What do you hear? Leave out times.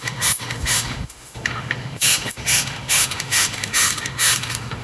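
Hot glue gun's trigger ratcheting in a run of irregular clicks as glue is pressed out, mixed with scraping against foam.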